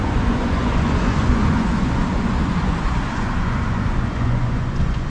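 Street traffic on a busy city avenue: steady road noise with a low engine rumble, swelling as a car passes about one and a half seconds in and then easing.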